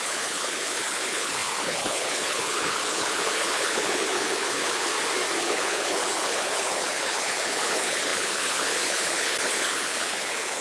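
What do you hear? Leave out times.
Waterfall cascading over rock ledges.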